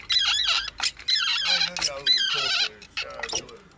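People talking in a short stretch of conversation, with no other clear sound.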